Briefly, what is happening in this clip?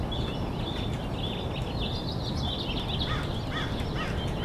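Several wild birds chirping and singing.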